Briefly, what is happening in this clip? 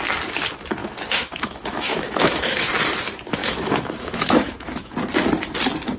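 Scissors snipping through plastic wrapping, with continual crinkling and rustling of the packaging and light metallic clinks as it is handled.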